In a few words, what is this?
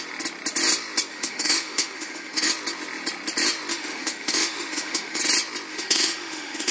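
dirt bike engine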